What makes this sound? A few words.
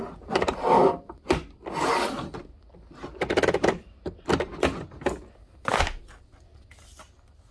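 handling noise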